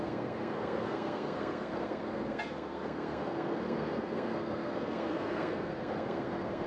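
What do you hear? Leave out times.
Small motorcycle engine running steadily at cruising speed, heard from the rider's seat, with a constant rush of wind and road noise over it.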